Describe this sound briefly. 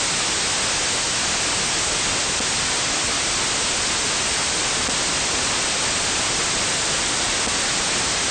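Loud, steady static hiss, even and unchanging throughout, with nothing else audible through it.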